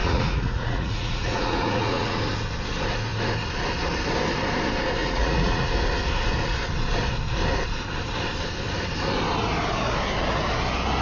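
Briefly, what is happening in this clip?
Brazing torch burning with a steady hiss as the copper discharge line is brazed onto a replacement mini-split compressor.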